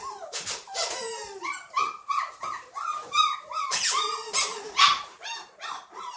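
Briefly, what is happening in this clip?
Flat-coated retrievers at play.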